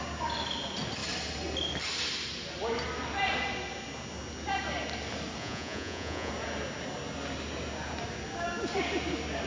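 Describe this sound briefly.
Voices chattering and echoing in a large gym hall, with scattered sharp metallic clicks and pings: steel longsword blades striking during a sparring bout.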